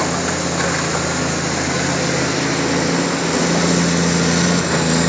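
Caterpillar 336 hydraulic excavator's diesel engine running steadily, growing a little louder about three and a half seconds in.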